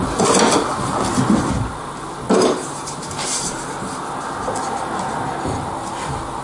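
Thin wooden strips knocking and clattering against a wooden birdhouse as they are fitted by hand along its roof edge: a cluster of light knocks about half a second in, one sharp loud knock about two and a half seconds in, and a lighter knock a second later.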